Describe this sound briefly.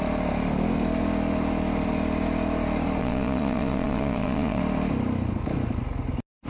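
Dirt bike engine running hard under the rider on a dirt trail, its revs rising and falling as he rides and shifts.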